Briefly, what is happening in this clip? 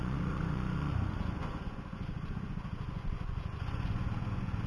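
Oka walk-behind tractor's single-cylinder Lifan petrol engine running steadily under load while its tiller tines work the soil.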